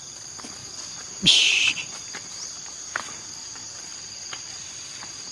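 Steady high-pitched insect drone, crickets or cicadas holding two even tones, with a few faint clicks of footsteps. About one and a half seconds in there is a brief, loud, hissy sound lasting under half a second.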